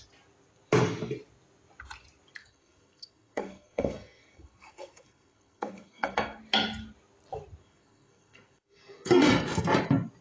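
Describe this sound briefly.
Wooden spoon stirring a thick, wet curry in an aluminium pan, knocking now and then against the pan's side.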